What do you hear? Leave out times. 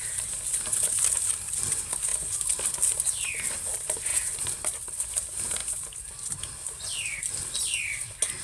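Sow and piglets.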